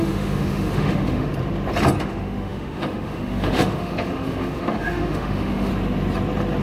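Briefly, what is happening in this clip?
JCB 3DX backhoe loader's diesel engine running under load as its backhoe bucket digs into hard, stony ground, with several sharp knocks and scrapes of the bucket teeth on rock.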